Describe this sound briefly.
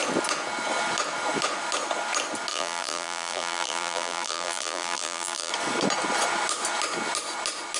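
Blacksmith's hand hammer forging red-hot steel on an anvil.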